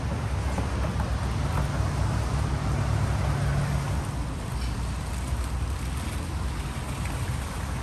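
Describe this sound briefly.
Steady traffic noise from a busy road: a constant low rumble with a hiss of tyres.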